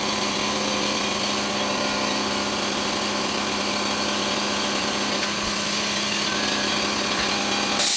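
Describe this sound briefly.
Quincy QP5 reciprocating air compressor running steadily under load as it refills the tank.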